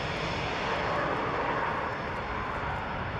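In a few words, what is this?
jet airliner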